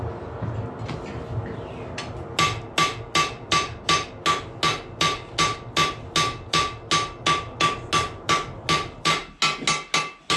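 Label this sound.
hammer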